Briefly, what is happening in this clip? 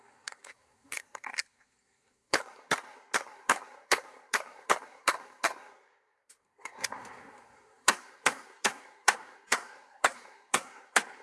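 Shot timer start beep.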